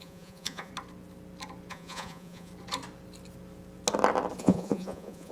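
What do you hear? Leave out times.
Light, scattered clicks and handling noises of a wire compression ring being reshaped and worked onto the grooved end of a CV axle shaft by gloved hands.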